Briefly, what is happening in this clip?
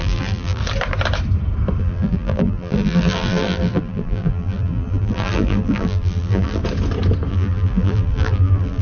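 Handling noises from fitting neoprene weather stripping along a door lip: scattered clicks and scrapes.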